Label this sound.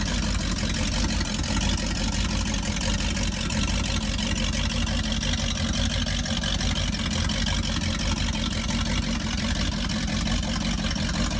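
boat engine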